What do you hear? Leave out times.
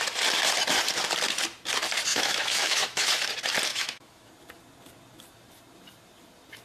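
Diced onion sizzling in melted butter in an enamelled cast-iron pot, with a spatula clicking against the pot as it is stirred.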